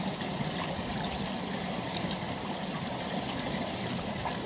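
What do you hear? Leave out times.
Pool water trickling and running steadily.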